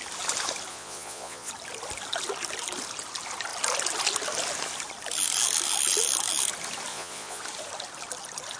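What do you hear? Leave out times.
River water flowing and trickling.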